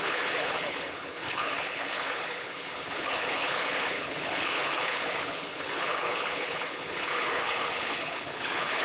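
24-inch plastic grinder (granulator) running and chopping black plastic film fed into its hopper by hand: a loud grinding and shredding noise over a steady motor hum, swelling and easing in waves about every second or so as each handful goes in.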